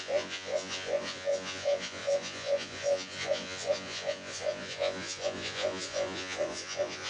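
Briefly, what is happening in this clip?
Stationary diesel engine running steadily, beating in an even rhythm. It drives a spinning line shaft, flat belt and pulleys that turn a grain-cleaning machine, adding a continuous whir and clatter.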